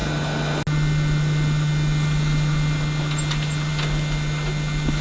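Steady low electrical mains hum, broken by an instant's drop-out about a second in.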